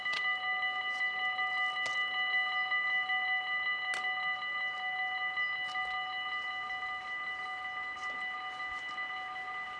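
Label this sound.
crossing bell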